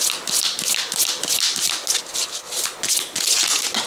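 A deck of pink Love Me oracle cards being shuffled and handled by hand: a quick, irregular run of crisp card flicks and slaps, several a second.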